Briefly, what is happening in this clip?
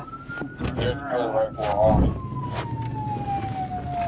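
Police patrol car siren in wail mode. Each cycle rises quickly.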